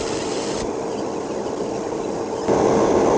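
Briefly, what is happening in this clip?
Fiber laser engraving machine running with a steady fan hum.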